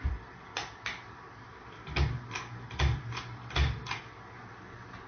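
Ceiling fan pull-chain switch clicking as the chain is tugged: about nine sharp clicks over some three and a half seconds, in quick pairs and singles.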